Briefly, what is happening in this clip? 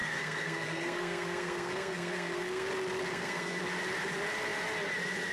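Dirt modified race car's V8 engine at racing speed, heard from inside the car. Its pitch swells and drops again and again as the throttle is worked, with a steady high whine and rushing wind and road noise over it.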